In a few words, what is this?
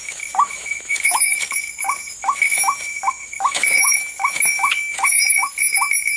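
waterhen call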